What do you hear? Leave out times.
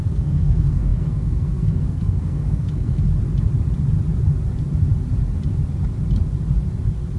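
Steady low rumble of a car's engine and tyres, heard from inside the cabin while driving along a city street.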